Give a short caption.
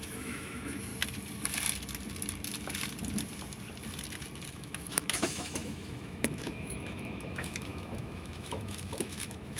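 Cabin noise of an Al Boraq high-speed train (Alstom Euroduplex double-decker) running along the line: a steady rumble.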